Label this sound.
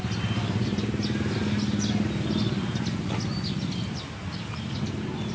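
engine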